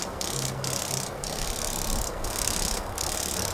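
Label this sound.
insects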